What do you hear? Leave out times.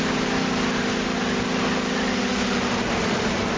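Drone's electric motors and propellers humming steadily, heard from the camera on board, with a hiss of rushing air.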